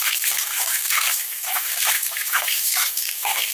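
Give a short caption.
Pool water splashing and dripping as a macaque scoops and slaps at it with its hand: many small, irregular splashes and drips.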